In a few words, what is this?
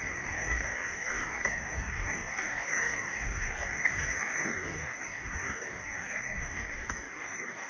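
river rapids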